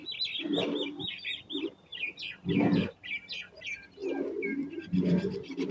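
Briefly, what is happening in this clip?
Birds chirping with many short, quick high calls throughout.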